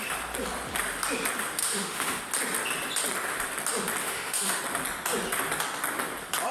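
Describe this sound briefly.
Table tennis multiball drill.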